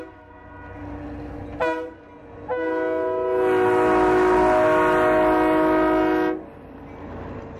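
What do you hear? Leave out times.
Diesel locomotive's multi-chime air horn sounding the grade-crossing signal: two long blasts, a short one and a final long, loudest blast. The locomotive's engine rumbles as it approaches, and the passenger coaches roll past on the rails afterwards.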